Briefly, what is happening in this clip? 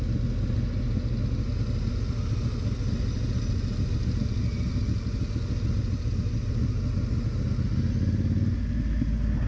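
Honda Africa Twin's parallel-twin engine running steadily under way.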